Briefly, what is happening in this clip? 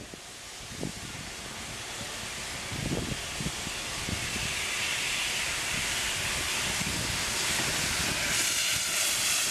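GWR 4575 class 2-6-2T steam tank locomotive 5541 and its train of freight hopper wagons rolling across a level crossing, a steady loud rolling noise.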